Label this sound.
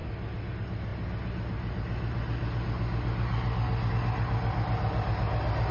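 diesel locomotive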